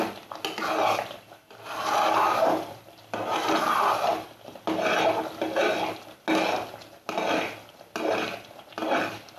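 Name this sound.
ladle stirring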